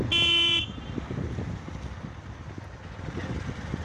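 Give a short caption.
Steady, gusty rumble of travelling along a road in a vehicle, with wind on the microphone.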